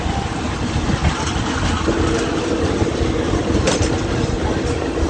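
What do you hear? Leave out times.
Passenger train running at speed, heard from an open coach door: a steady rumble of wheels on the rails with wind noise.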